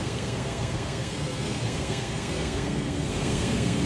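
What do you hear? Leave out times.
Heavy surf from a rough sea breaking on rocks, with wind: a steady wash of noise.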